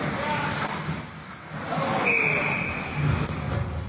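Ice hockey play on a rink: skates scraping on the ice amid rink noise and voices, then a single steady whistle blast a little past halfway, lasting about a second.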